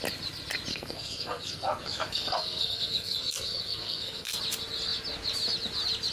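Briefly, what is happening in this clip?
Sharp crisp clicks, one after another at uneven intervals, from a hand-held curved blade slicing through raw kohlrabi and potato. Behind them runs continuous high-pitched chirping of birds.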